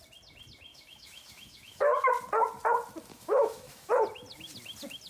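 Beagle hound barking about six times in short, loud chops. Before and after the barks, a songbird sings a rapid series of high, downward-slurred notes.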